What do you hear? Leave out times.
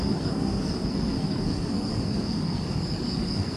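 Crickets chirring at night: one continuous high, finely pulsing trill that holds steady throughout, faint over a low background hiss.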